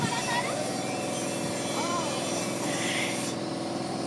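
A steady mechanical hum with a few faint, distant voices over it.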